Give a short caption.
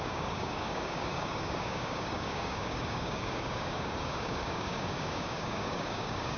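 Steady roar of big breaking ocean surf and whitewater, a dense, even rushing noise.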